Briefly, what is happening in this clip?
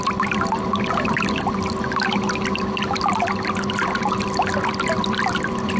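Water gurgling and splashing in the wake behind a moving boat, over a steady motor hum.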